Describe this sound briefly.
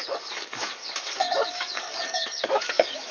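Chickens clucking and cheeping, a run of many short high-pitched chirps.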